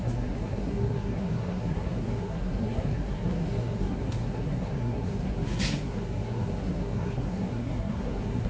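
Steady low mechanical hum, with a faint click about four seconds in and a brief sharp hiss-like noise about five and a half seconds in.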